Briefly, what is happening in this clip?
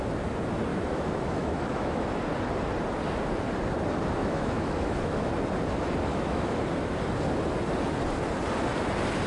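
Rough sea in a gale: a continuous rush of breaking surf and wind, with wind buffeting the microphone.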